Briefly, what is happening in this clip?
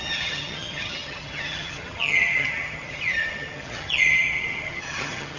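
Repeated short, high animal calls, each sliding down in pitch, about a dozen at irregular intervals over a steady outdoor background hiss.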